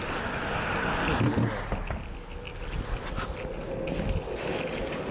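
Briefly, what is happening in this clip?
Knobby pneumatic tyres of a dog-pulled board rolling over pavement in a steady rumble.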